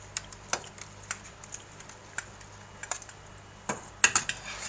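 Light, irregular clicks and taps of a metal colander and spoon against a steel baking tray as cooked penne is tipped in, with two louder knocks about four seconds in.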